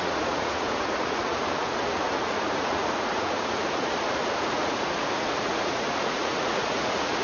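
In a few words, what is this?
wind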